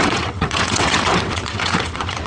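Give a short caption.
Clear plastic bag full of cardboard jigsaw puzzle pieces crinkling and rustling in bursts as it is handled and opened.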